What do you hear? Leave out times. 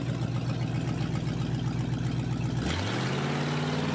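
1968 Pontiac LeMans engine running as the car is driven, revving up a few times.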